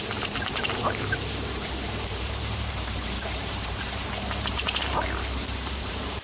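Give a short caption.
Male ruddy duck displaying on the water.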